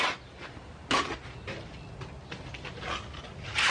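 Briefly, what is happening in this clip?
Plastering trowel scraping render mix off a mixing board and spreading it onto a brick wall.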